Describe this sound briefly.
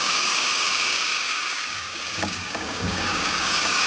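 Lake water splashing and washing against the hulls of a Hobie 16 catamaran as it is walked out through the shallows into the waves, with wind rushing over the microphone.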